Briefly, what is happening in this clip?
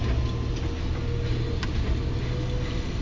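Diesel engine of a DAF CF lorry running steadily with a low, even hum and no revving, with a few faint clicks.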